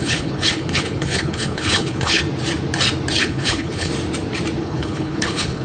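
Spice paste being ground and crushed by hand: a steady run of short rasping strokes, about three a second.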